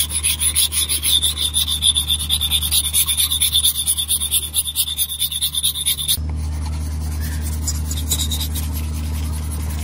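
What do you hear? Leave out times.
Sandpaper in a hand-held holder rubbing back and forth along the steel edge of a butcher's cleaver in quick, even strokes, in two stretches.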